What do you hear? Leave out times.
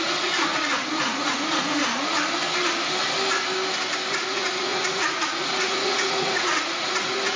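Vitamix high-speed blender running at full speed, very loud, grinding roasted almonds and cashews toward nut butter while the tamper pushes them into the blades. The mix is still at the crumbly coarse-meal stage.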